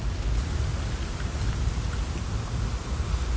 Beluga whales taking breaths in the fjord 64M5+9P L'Anse-de-Roche, QC, Canada - Beluga whales taking breaths
The sounds of beluga whales surfacing to breathe as heard in the autumn forest high above the fjord. Two ravens pass by overhead. 3 of us watched and listened shuffling a little in the dry red and brown leaves underfoot. Such a peaceful spot and a very effecting experience. Sometimes the whales could be seen very briefly as they breached and disappeared.